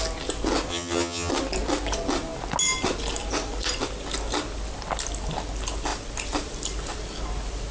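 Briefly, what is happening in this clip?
Close-miked sounds of a man eating paratha and boiled eggs with his hands: chewing, biting and lip smacks, with many small clicks throughout.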